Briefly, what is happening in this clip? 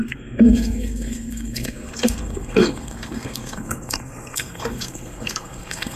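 People eating fried chicken and black bean noodles: chewing, biting and lip-smacking with many small wet clicks.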